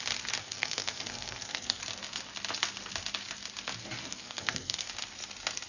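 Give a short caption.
Potato slices frying in oil on a hot griddle plate, sizzling with a dense crackle of small pops.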